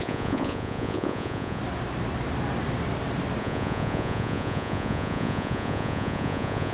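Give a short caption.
Steady, even hiss of kitchen background noise.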